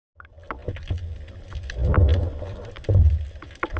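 Muffled underwater noise picked up by a submerged camera: low rumbling that swells and fades as water moves around it, with scattered sharp clicks and ticks. It starts suddenly shortly after the beginning.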